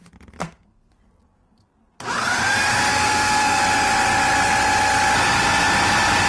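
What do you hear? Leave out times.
A few light clicks.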